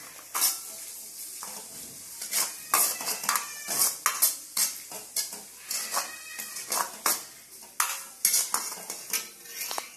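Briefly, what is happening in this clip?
Steel ladle scraping and clanking against a stainless steel wok as chopped capsicum, chillies and onion are stirred over a gas flame, with a light frying sizzle underneath.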